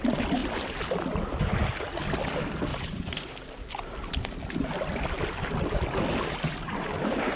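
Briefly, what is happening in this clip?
A small boat being paddled through water: paddle strokes dipping and splashing, with irregular knocks against the hull.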